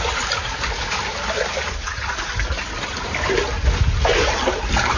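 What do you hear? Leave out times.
Shallow floodwater sloshing and splashing in irregular bursts as someone wades through it, with rain falling on the water's surface.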